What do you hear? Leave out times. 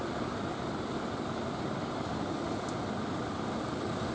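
Motorised wooden fishing boat's engine running steadily as it crosses the surf, over the wash of breaking waves.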